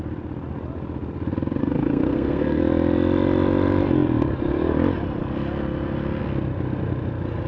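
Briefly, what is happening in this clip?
Honda CRF230 dirt bike's single-cylinder four-stroke engine running at low, steady throttle.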